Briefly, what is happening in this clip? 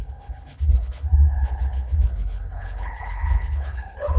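Charcoal scratching across drawing paper in short shading strokes, under a low steady hum.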